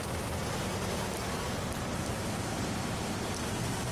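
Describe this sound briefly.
Steady rushing noise over the low, even drone of an idling engine on the open deck of a river car ferry.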